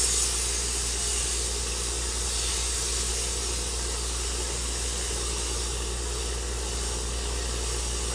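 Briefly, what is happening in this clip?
Truck-mounted borewell drilling rig running while drilling: a steady low engine drone under a constant hiss.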